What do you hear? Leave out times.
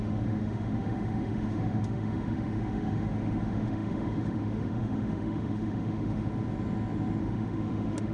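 Boeing 767-300ER turbofan engines at climb power, heard from inside the cabin beside the wing: a steady drone with several steady tones over an even rush of air.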